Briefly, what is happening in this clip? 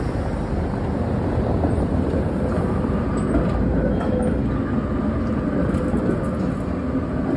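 Prague trams passing close on street track: a steady rumble of steel wheels on the rails with a faint held hum.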